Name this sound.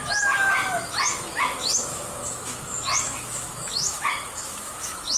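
rooster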